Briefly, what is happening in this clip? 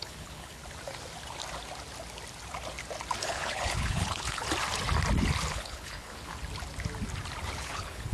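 Small lake waves lapping and splashing against shoreline rocks, an uneven watery hiss with little splashes that swells and fades.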